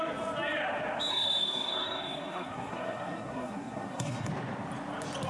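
Referee's whistle blown once, a single shrill note lasting about a second, starting about a second in, over players' shouts in an echoing sports hall. Sharp thuds of the futsal ball being kicked come near the end.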